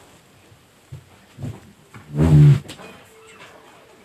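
A single short call with a clear pitch, about two and a half seconds in, over otherwise quiet sound with a few faint soft noises.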